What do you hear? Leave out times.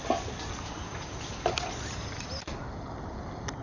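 Outdoor ambience: a steady high-pitched insect drone over a background hiss, with a few faint soft clicks.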